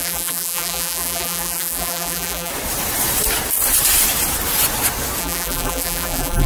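Scuffing and scraping in wet sand while a landed eel is grabbed on the riverbank, with scattered small crackles over a steady outdoor hiss. A louder low rumble comes near the end.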